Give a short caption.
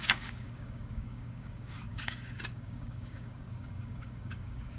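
Paper pages of a guidebook being flipped through by hand: soft rustles and flicks.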